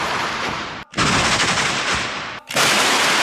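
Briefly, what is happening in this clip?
Giant balloons bursting as arrows hit them in a large indoor arena.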